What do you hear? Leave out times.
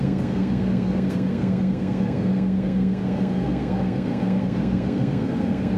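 A Sanriku Railway diesel railcar running along the line, heard from inside at the front: a steady, loud drone of engine and wheels on rail.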